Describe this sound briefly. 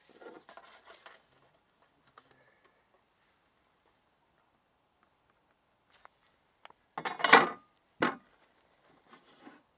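Hand tools handled on a plywood sheet.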